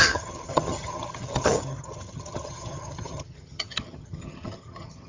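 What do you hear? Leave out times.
Clinks and knocks of dishes and utensils being handled.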